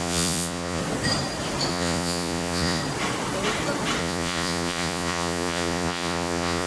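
Automatic corrugated-paperboard die-cutting machine running: a steady mechanical din with repeated clacks, coming about three a second through the middle, and a short hiss about half a second in.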